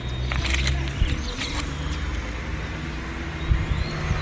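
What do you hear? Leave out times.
Two puppies play-fighting on grass and gravel: scuffling and rustling of paws and bodies.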